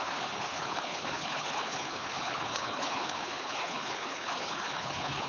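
Steady hiss of heavy rain, with a few faint light ticks about two and a half seconds in.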